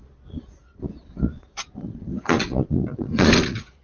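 Pickup truck tailgate being unlatched and lowered: a few faint knocks, a sharp latch click, then a clunk and a louder bang near the end as the tailgate drops open.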